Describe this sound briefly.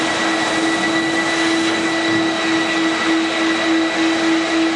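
Big Brute industrial vacuum cleaner running steadily, its hose nozzle sucking up sawdust and wood chips from inside a woodworking machine: a loud rush of air over a held motor tone.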